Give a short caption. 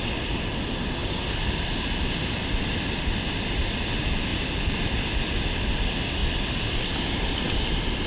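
Steady rush of river water pouring over a spillway weir, with wind on the microphone.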